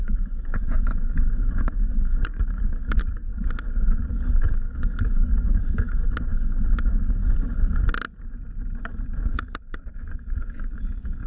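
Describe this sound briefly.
Riding noise from a mountain bike recorded on a GoPro Hero's microphone: constant low wind rumble with frequent small clicks and rattles as the bike rolls over the trail.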